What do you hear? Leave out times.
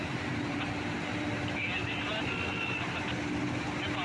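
Large diesel engines of a Tata Hitachi EX1900 mining excavator and a CAT haul truck running steadily as the excavator works, a constant low engine hum with voices heard now and then.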